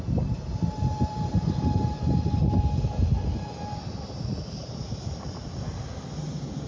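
Hanshin 8000 series electric train braking to a stop at a station platform. An uneven low rumble and a steady whine fade out about three seconds in, and a quieter steady hum remains as it stands.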